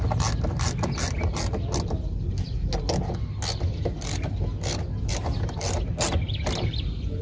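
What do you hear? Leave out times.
Hand ratchet wrench clicking in quick runs with short pauses as it turns the bolts on an aircraft wheel brake assembly.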